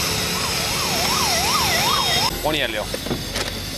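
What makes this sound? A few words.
siren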